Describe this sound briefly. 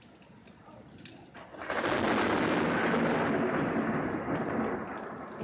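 Thunderstorm with steady rain falling.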